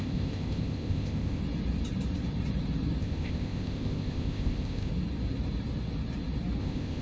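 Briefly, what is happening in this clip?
Steady low rumble inside the cabin of an Airbus A320 airliner before takeoff.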